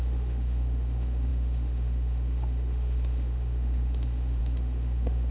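Steady low hum and background noise from the recording setup, with a few faint clicks scattered through it.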